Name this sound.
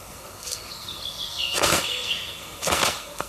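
impact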